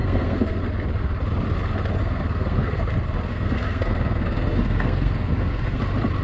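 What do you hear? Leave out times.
Motorcycle engine running as the bike is ridden over a rough dirt road.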